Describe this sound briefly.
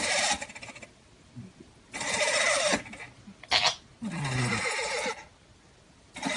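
A sleeping cat snoring.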